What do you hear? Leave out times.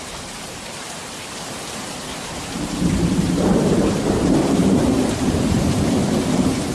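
Steady heavy rain with three rolls of thunder.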